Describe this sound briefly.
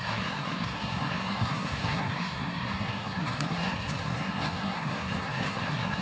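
Case Puma 240 tractor's six-cylinder diesel engine running under load as it pulls a Massey Ferguson baler.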